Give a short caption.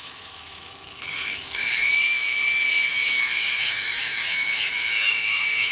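Electric disc sander (angle grinder) grinding rust and scale off a steel plate.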